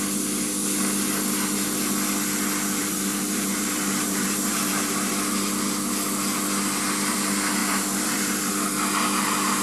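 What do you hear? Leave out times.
GAAHLERI 98D airbrush with a 0.5 mm nozzle spraying paint.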